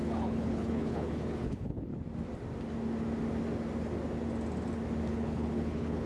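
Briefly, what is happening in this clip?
Tour boat's engine running steadily with a low, even hum, over wind and water noise on the open deck.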